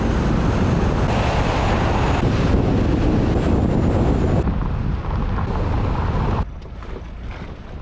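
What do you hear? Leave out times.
Wind buffeting the microphone of a camera mounted outside a moving vehicle, over a heavy rumble of tyres on a dirt road.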